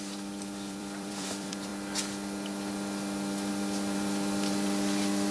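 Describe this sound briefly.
Steady mains hum from the powered meter-testing rig under load: a low tone with a ladder of evenly spaced overtones, growing slowly louder.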